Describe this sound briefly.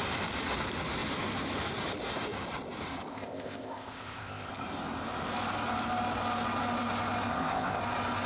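Freight train passing close by: steady rolling noise of tank cars on the rails.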